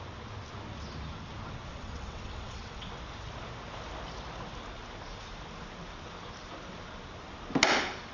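Gasoline pouring in a steady stream from a plastic gas can into a string trimmer's fuel tank, an even watery hiss. Near the end there is a loud knock and then a smaller one.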